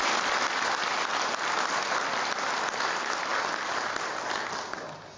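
An audience applauding with steady, dense clapping that dies away near the end.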